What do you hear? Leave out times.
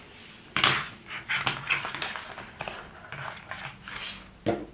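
Unboxing handling sounds: clicks, taps and rustles of plastic as the RODE Wireless GO microphone units are taken out of their packaging.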